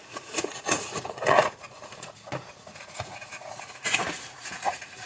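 Cardboard shipping box being opened by hand: faint, irregular scrapes and rustles of the cardboard lid and the paper and plastic packs inside, the loudest about one and a half seconds in.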